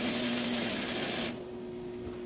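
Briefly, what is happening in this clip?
A few light clicks of tool handling.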